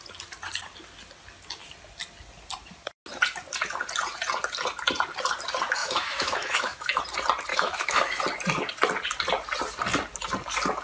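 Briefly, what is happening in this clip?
A golden retriever crunching dry kibble from a bowl, with irregular crunches over a low rumble.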